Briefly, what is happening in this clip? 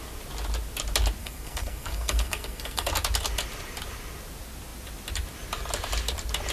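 Typing on a computer keyboard: quick runs of keystrokes with short pauses between them as a terminal command is entered.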